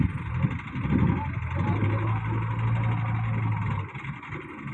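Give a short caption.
An ACE 14XW pick-and-carry crane's engine runs steadily while the crane lifts a heavy load.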